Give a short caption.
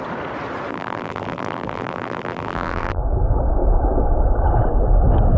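Rushing water of a small river rapid, a steady even hiss.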